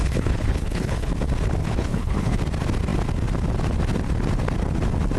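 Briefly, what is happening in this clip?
Steady, loud rush of wind and road noise from a car moving at highway speed, heavy in the low end.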